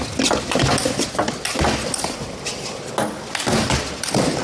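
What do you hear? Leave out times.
Table tennis rally.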